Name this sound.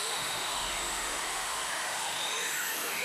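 vacuum cleaner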